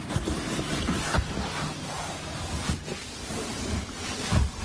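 A wipe rubbing over a leather car seat: a steady scrubbing hiss, with a few soft knocks.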